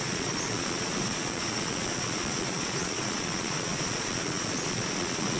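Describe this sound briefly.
Steady, high-pitched outdoor insect chorus that holds level throughout, with faint short chirps now and then.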